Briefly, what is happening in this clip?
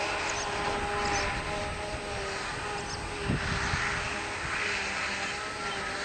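Silage-harvest machinery running steadily.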